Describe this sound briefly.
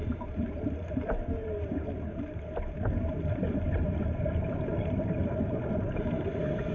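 Underwater ambient sound picked up by a dive camera: a steady low drone with scattered sharp clicks and a few short gliding tones.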